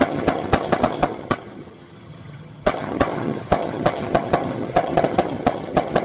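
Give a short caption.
Zeus Fireworks Red Tiger Tails low-noise barrage cake firing its 20 mm red tiger-tail comets.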